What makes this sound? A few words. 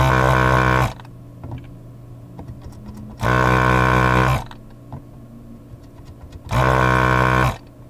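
desoldering pump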